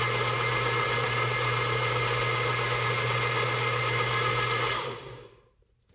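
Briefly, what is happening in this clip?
Magic Bullet personal blender running at a steady pitch with a low hum and a thin high whine, blending a drink.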